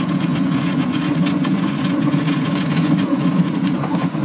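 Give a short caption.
Delta 3D printer printing at high speed (550 mm/s moves, 4500 acceleration): its stepper motors whir and buzz continuously, the tone flickering rapidly as the effector darts between short moves.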